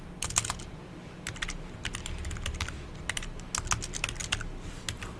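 Typing on a computer keyboard: clusters of quick, irregular keystrokes with short pauses between them.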